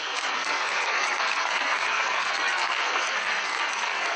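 A theatre audience applauding steadily, many hands clapping at once.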